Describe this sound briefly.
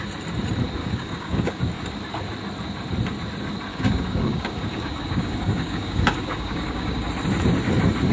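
Engine running steadily with a low rumble, mixed with wind noise and a few sharp knocks.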